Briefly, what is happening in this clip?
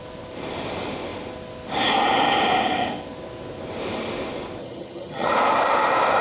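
Slow, deliberate yoga breathing by a woman holding a pose.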